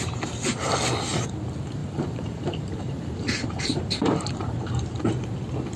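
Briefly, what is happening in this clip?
Close-up chewing and mouth sounds of a person eating rice and meat by hand: faint scattered wet clicks and smacks.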